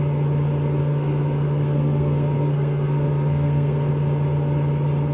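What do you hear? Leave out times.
Steady low mechanical hum, unchanging in pitch and level.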